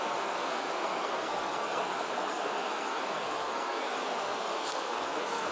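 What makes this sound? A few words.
river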